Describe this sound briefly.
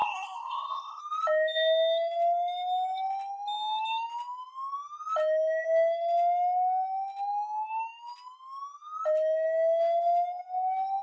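Voice-evacuation fire alarm speaker strobes sounding the EST-style slow whoop.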